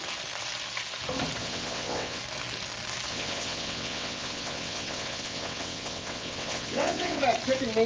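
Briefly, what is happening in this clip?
Bone-in chicken thighs frying in olive oil in a stainless steel skillet: a steady sizzling hiss, with a few light knocks.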